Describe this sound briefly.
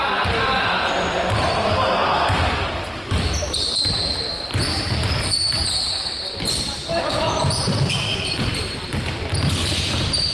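A basketball being dribbled on a hardwood sports-hall floor during a game, with sneakers squeaking briefly and often on the court. Players' voices echo in the hall.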